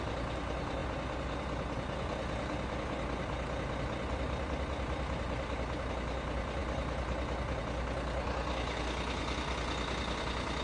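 Diesel engine of a Lonking CDM6225 excavator idling steadily, with a deep, even hum. A faint high steady whine joins about eight seconds in.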